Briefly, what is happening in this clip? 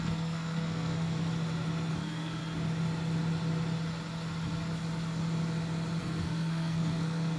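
3D printer running a print: a steady motor and fan hum, with short high whines from the stepper motors coming and going as the print head moves.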